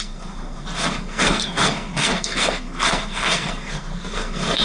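A paper napkin being unfolded and handled: quiet, even rustling, about two or three soft strokes a second, with a short sharp tick near the end.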